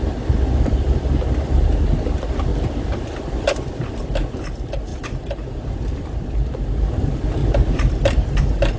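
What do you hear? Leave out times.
Car driving over a rough, rutted dirt road, heard from inside the cabin: a steady low rumble with frequent clicks and rattles as it jolts over the ruts.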